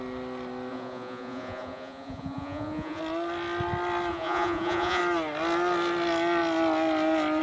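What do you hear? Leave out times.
OS 160 two-stroke glow engine of a model aerobatic airplane running in flight.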